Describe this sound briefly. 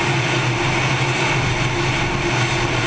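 Aircraft engines running on an aircraft carrier's flight deck ahead of catapult launches.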